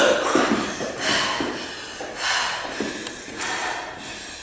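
Performers breathing hard between smallsword exchanges: a voiced exhale falling in pitch right at the start, then loud breaths about once a second that grow quieter.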